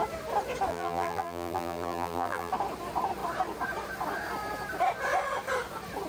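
A flock of chickens clucking and calling, many birds at once with overlapping calls.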